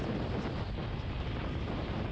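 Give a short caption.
KTM 150 SX two-stroke motocross bike engine revving hard, its pitch climbing and falling again and again as the throttle opens and closes, over a steady rush of noise.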